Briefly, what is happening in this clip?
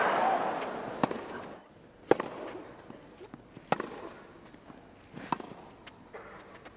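Tennis rally.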